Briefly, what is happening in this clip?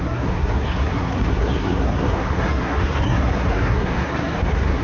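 Steady low rumble of churning water in the tailwater below a Tennessee River dam, with a faint steady hum and a few faint bird chirps.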